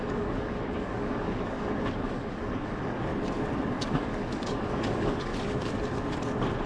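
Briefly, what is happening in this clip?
Bicycle rolling steadily along a concrete path: a constant tyre and drivetrain rumble with a faint steady hum and frequent small clicks and rattles.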